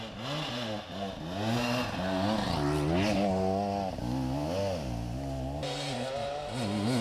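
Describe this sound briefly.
KTM enduro dirt bike engine revving up and down constantly under a rider's throttle.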